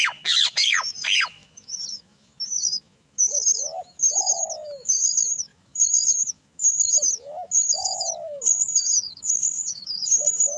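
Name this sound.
baby birds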